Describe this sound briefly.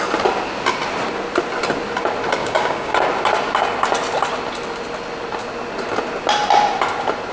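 Kitchen utensils clicking and tapping against bowls and the counter, light and irregular.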